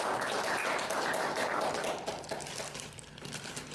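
Audience applauding at the end of a talk, the clapping thinning out and dying away over the last second or two.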